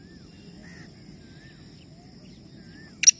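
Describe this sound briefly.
Black francolin (kala teetar) calling.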